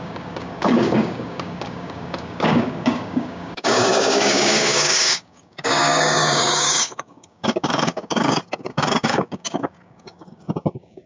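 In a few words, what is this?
cordless drill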